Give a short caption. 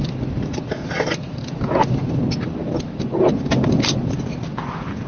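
Light handling sounds from a metal baking tray being held and shifted on thin sheets of baklava dough over a wooden board: a few soft scrapes and small clicks and knocks.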